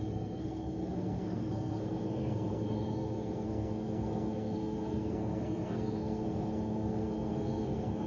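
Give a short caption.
An elevated metro train running, heard from inside the carriage: a steady rumble with a hum of held tones that shift now and then.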